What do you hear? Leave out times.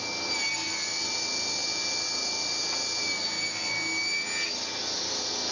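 Table saw running with a steady high whine while ripping wooden strips lengthwise in several passes; the cutting noise swells and eases as each piece is fed through the blade.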